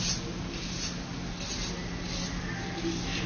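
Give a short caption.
Stainless steel double open comb safety razor (PAA Doc) scraping through stubble under shaving lather.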